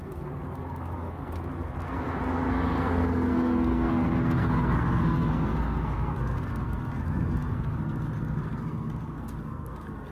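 A motor vehicle passing by, its engine and tyre noise swelling to a peak about three and a half to four and a half seconds in, then slowly fading away.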